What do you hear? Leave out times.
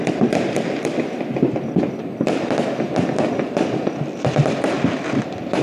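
Fireworks and firecrackers going off across a city.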